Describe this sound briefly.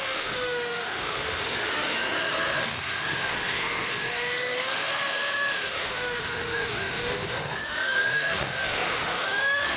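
Thunder Tiger Titan X50 electric RC helicopter flying 3D aerobatics: a steady rotor and motor whine whose pitch swings up and down again and again as it flips and passes.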